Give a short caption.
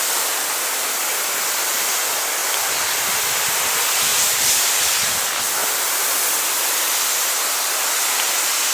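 Voile Hyper V6 BC fish-scale skis hissing steadily through soft powder snow on a downhill run, with a few short louder swooshes as the skis turn.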